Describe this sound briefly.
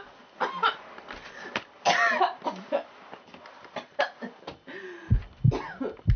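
A young woman coughing, gagging and choking loudly in strained fits, as if poisoned.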